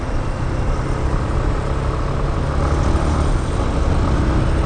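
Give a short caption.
Motorcycle engine, the Yamaha Fazer 250 single, running on the road with heavy wind noise on a helmet-mounted camera.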